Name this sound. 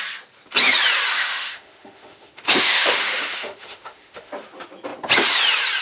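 power drill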